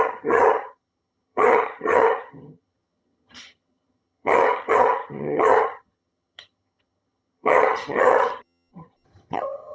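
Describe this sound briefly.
Beagle barking.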